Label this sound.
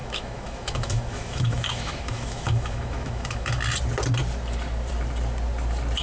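card packaging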